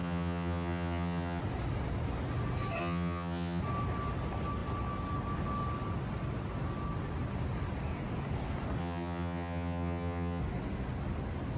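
Busy city avenue traffic: the steady rumble of car, bus and truck engines. About two and a half seconds in there is a short burst of hiss, then a thin, steady high squeal that holds for about four seconds.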